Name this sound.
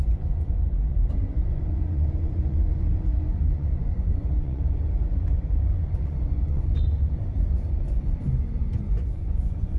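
car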